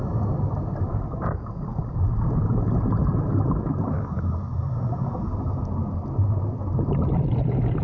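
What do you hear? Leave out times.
Underwater sound on a scuba dive: a steady low rumble of water moving against the camera housing.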